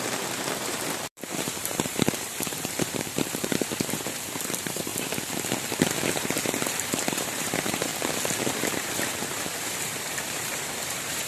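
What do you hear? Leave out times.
Heavy rain pouring onto floodwater and the ground around it.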